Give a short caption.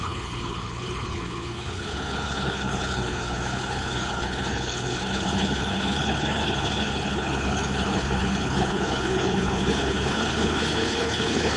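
Kubota M6040SU tractor's four-cylinder diesel engine running steadily under load as it pulls a rotary tiller through wet paddy mud.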